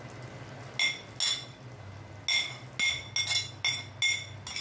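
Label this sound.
pot and spoon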